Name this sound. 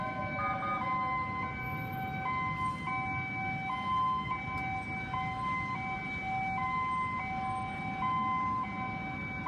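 ambulance siren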